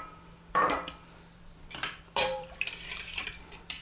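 Stainless-steel kitchenware clinking: a small metal pitcher set down on the counter and a wire whisk knocking and stirring in a steel mixing bowl of batter. A few ringing metal strikes come in the first half, then quicker, fainter ticks of whisking.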